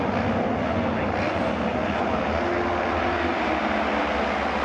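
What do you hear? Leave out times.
Engines of a field of auto race motorcycles, 600 cc twin-cylinder racing bikes, running hard as the riders launch from the handicap start and accelerate away down the straight. A dense, steady engine noise with no let-up.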